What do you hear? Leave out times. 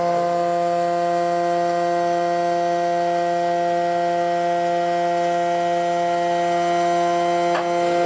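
CNC router spindle driving an end mill through an aluminium plate: a steady, loud machining whine with several ringing tones from the cut.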